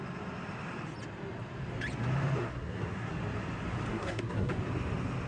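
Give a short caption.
Pickup truck running with its road rumble, heard from inside the cab.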